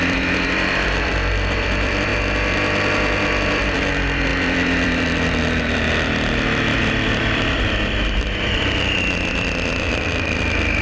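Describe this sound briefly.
Triumph Street Triple R 675's three-cylinder engine through an unbaffled Arrow exhaust, running at low revs with the pitch drifting gently up and down as the bike slows to pit-lane speed.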